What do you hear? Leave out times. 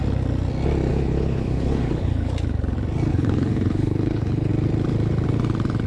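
Honda Monkey's small single-cylinder engine running under load while riding a rocky trail, its note rising and falling with the throttle.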